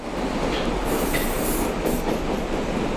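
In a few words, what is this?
rumble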